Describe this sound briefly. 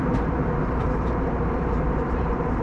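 Airbus A321neo cabin noise during the climb to cruise: a steady rush of air and engine hum with a few constant tones in it, unchanging throughout.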